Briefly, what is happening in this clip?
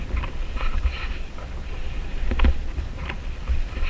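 Wind buffeting the action camera's microphone during a ski descent.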